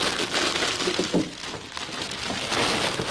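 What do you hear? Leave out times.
Cellophane wrapping of a flower bouquet crinkling and rustling as the bouquet is pushed down into a bag, with a few sharper crackles.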